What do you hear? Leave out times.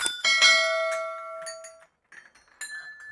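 Row of hanging brass temple bells rung by hand with a series of strikes.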